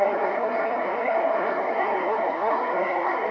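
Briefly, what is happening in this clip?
The onboard sound system of an MTH O-gauge GE ES44AC model locomotive plays a diesel engine start-up.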